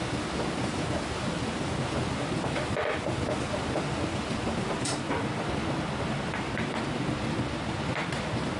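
Commercial kitchen clatter: a steady rushing background noise with scattered clinks and knocks of pots, dishes and utensils, the loudest clatter about two and a half seconds in.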